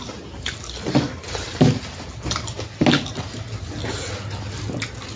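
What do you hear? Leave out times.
Eating sounds: a man chewing a mouthful of chicken noodles with wet lip smacks, while his fingers squish through the noodles on the plate. Faint, irregular smacks.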